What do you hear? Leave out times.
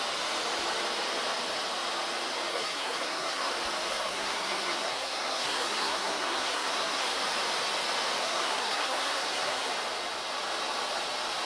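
Cylinder vacuum cleaner running steadily as it is pushed over a hard corridor floor: a constant rushing noise.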